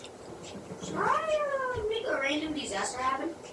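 A cat meowing twice: a long call that rises and then falls about a second in, followed at once by a second, wavering call that ends just before the close.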